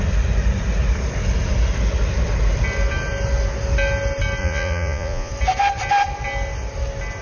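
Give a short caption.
1882 Baldwin narrow-gauge oil-fired steam locomotive moving slowly, with a steady whistle-like tone and hiss over a low rumble.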